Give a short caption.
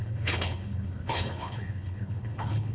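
Steel pots and utensils clinking on a gas stove.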